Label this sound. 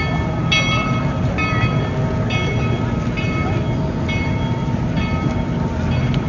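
train bell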